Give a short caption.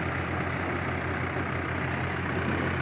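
Tractor diesel engine running steadily.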